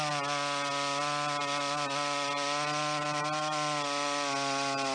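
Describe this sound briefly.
Old two-stroke chainsaw held at full throttle while bucking rounds off a log.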